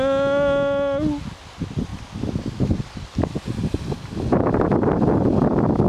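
A steady, horn-like pitched tone lasting about a second at the start, ending with a short upward blip; then rustling and handling noise, and from about four and a half seconds wind buffeting the microphone.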